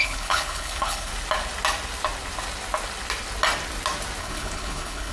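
A metal spoon clicking and scraping against a plate and pan as chilli powder is pushed into the pan, about two or three sharp clicks a second that stop a little after four seconds in. Underneath is a faint steady sizzle of onions and tomatoes frying in oil.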